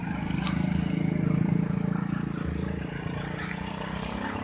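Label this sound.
motorcycle engine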